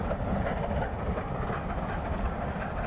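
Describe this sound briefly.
Bulleid 'Battle of Britain' class light pacific steam locomotive 34067 Tangmere working hard as it hauls its train past.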